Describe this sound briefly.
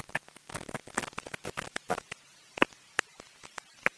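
Footsteps scuffing and clicking irregularly on a steep concrete footpath.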